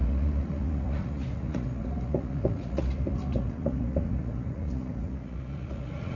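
Spatula scraping thick red bean batter out of a pot into an aluminium foil pan, with a run of about six light taps some two to three and a half seconds in, over a steady low rumble.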